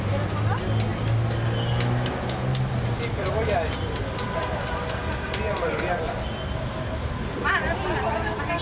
Colonia Centro, Cuauhtémoc, Mexico City, Federal District, Mexico - tortillas y cuernos
Tráfico intenso en la rotatória del Paseo de la Reforma, mientras cerca tostavan tortillas calientitas!